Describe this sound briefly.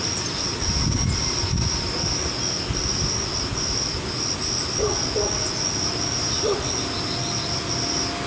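Insects trilling steadily, a rapid pulsing high note that carries on unbroken.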